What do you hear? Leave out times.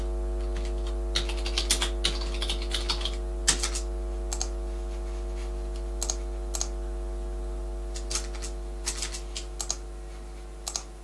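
Irregular light clicks.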